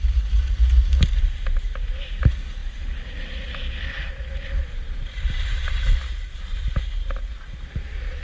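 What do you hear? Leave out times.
Wind buffeting an action camera's microphone while skiing down a groomed run.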